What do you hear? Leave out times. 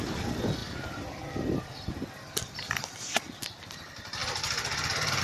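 Motorcycle engine running while riding.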